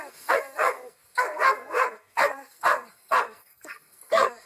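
A dog barking over and over, in short sharp barks at about two a second.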